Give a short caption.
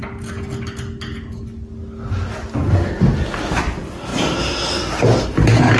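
A screwdriver clicks and scrapes inside a chrome bath tap body as the old rubber washer is hooked out: light scattered ticks over a faint steady hum.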